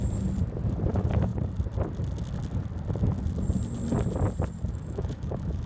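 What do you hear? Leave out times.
Wind buffeting the microphone and road noise from a moving bicycle. Three short, high-pitched brake squeals come through it.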